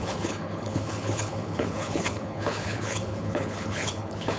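Kitchen knife slicing raw chicken breast into strips on an end-grain wooden cutting board. The slicing strokes rasp, and the blade knocks lightly on the wood at irregular intervals, about two a second.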